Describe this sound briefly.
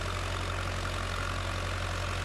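Tractor engine running steadily while ploughing a rice paddy.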